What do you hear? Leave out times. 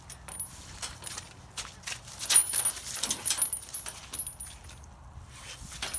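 Footsteps through grass and rustling handling of the camera, with irregular knocks and light metallic clinks.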